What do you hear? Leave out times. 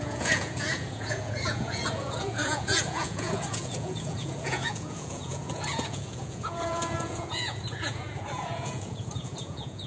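Chickens clucking and flapping their wings in many short, scratchy bursts.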